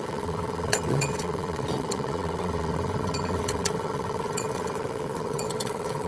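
A steady mechanical hum from a running machine, with scattered sharp metallic clinks and taps from work on sheet-steel parts.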